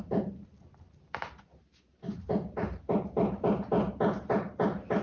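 Rapid, even knocking at about five or six strokes a second, starting a little after one and a half seconds in and following a few scattered knocks.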